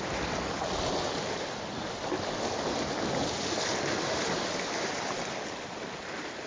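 Sea surf washing against rocks, with some wind: a steady wash of noise that fades out near the end.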